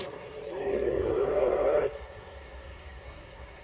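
Electric locomotive's horn blown once for about two seconds, several steady tones together, swelling louder and then cutting off sharply. A single click comes just before it.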